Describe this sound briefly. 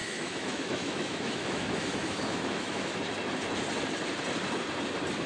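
Freight train of tank cars and covered hoppers rolling past close by: a steady rumble and rattle of steel wheels on rail, with scattered clicks and knocks.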